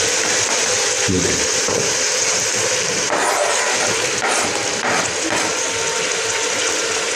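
Onions and spices frying in hot oil in a metal karahi, a steady sizzle. About halfway through, four sharp clicks and knocks come as chopped tomatoes are scraped off a wooden cutting board into the pan with a spatula.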